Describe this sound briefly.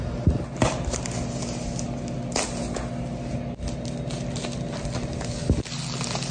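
Hands handling a cardboard MacBook Air box and its plastic wrap: fingers scraping and sliding over the box, rustling and crinkling plastic, with sharp clicks and taps here and there. It opens with a brief burst of static and a steady tone from a VHS-style title effect.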